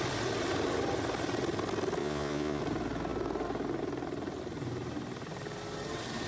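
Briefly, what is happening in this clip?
Military attack helicopter flying low overhead.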